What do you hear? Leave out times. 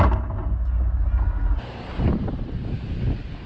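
Wind buffeting the microphone over open water.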